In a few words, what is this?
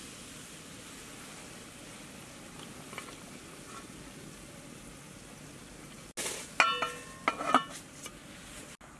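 pouring liquid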